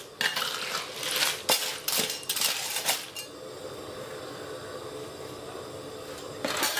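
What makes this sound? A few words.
cockle shells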